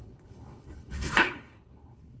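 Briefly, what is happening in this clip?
Cleaver slicing raw peeled lotus root on a wooden cutting board.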